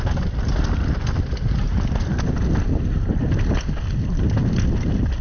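Mountain bike descending a rough, rooty forest trail at speed: a steady rumble of wind buffeting the microphone and tyres on dirt, with many quick clicks and knocks from the bike rattling over roots and rocks.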